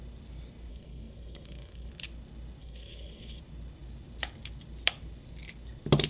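Utility knife cutting through blue tape wrapped around a small package: soft scraping and slicing, with a few sharp clicks and taps as the package and knife are handled.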